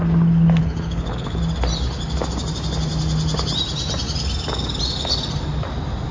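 Footsteps on cobblestones, with a high, fast trill from about half a second in until near the end.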